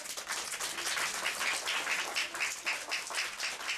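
Audience applauding, many hands clapping at once, starting suddenly.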